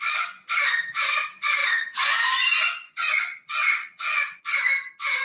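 A bird calling loudly over and over, about two harsh, squawking calls a second, which stop abruptly near the end.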